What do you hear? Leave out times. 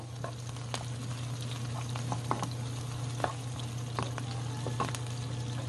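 Pork and green onion sizzling in an oiled nonstick frying pan while a spatula stirs them, with frequent sharp clicks and scrapes of the spatula on the pan.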